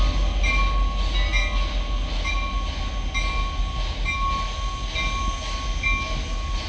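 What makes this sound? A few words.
locomotive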